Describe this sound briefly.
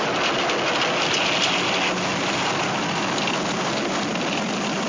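Automatic car wash heard from inside the car's cabin: a steady rush of water spray and machinery on the body.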